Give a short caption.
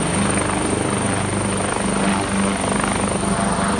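Air ambulance helicopter's rotor and turbine noise, loud and steady with a thin high whine, as it descends and settles onto a rooftop helipad.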